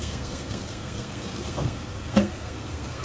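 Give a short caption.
Pumpkin and long beans sizzling steadily in sauce in a nonstick wok, with a few sharp knocks and scrapes of a silicone spatula against the pan.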